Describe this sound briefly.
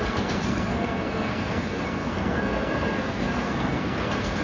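Freight train of autorack cars rolling past close by: a steady rumble of steel wheels on the rails.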